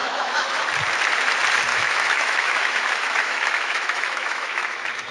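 Large theatre audience applauding, a dense stream of many hands clapping that eases off near the end.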